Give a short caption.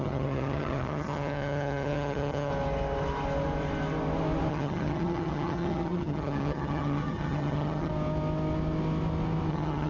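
BMW M3 race car's engine at racing speed, with tyre and wind noise.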